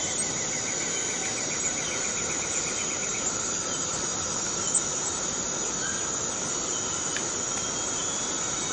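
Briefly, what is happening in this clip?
Borneo rainforest cicadas in a steady, high-pitched chorus.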